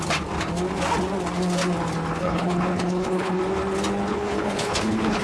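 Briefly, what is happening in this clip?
Yugo rally car's engine pulling hard under load, heard from inside the cabin: its pitch climbs slowly.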